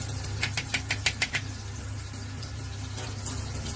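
A ladle knocking against the side of an aluminium cooking pot while stirring rice porridge: about six quick taps in the first couple of seconds. A steady low hum runs underneath.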